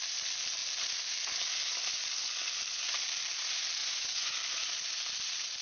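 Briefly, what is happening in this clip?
Pork belly frying in a pan: a steady sizzle with fine crackling.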